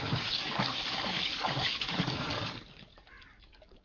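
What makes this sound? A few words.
water tap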